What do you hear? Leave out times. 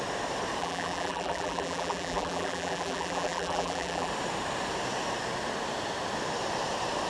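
Water pouring over a dam spillway and rushing through the shallow riffles below it: a steady, unbroken rush.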